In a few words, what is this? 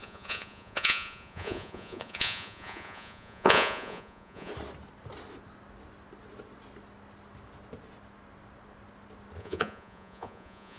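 wooden boards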